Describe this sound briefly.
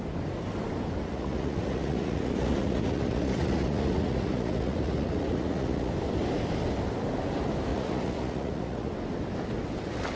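Ocean surf breaking among rocks and washing up a sandy beach.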